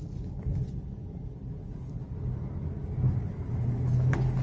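Lift car travelling between floors: a low steady hum, growing a little stronger after about three seconds, with a light click near the end.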